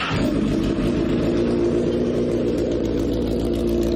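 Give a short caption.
Honda CBR1000RR's inline-four engine on a cold start.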